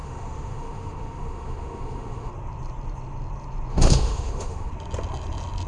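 Road and engine noise inside a moving car heard through a dashcam, a steady low rumble with a faint steady whine. About three and a half seconds in comes one loud thump, followed by a second or so of light rattling knocks.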